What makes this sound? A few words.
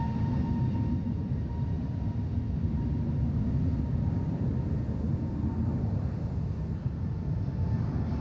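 jet engine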